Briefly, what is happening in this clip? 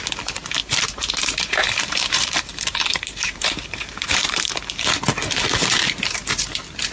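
Thin clear plastic bag crinkling and tearing as fingers pick at the seal and pull it open: a dense run of irregular crackles.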